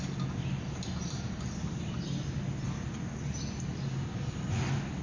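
Steady low mechanical hum with birds chirping in the background, and one sharp knock about five seconds in as the refrigerant tank is handled.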